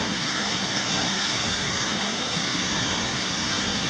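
Creek water rushing steadily, an even hiss that holds level with no breaks.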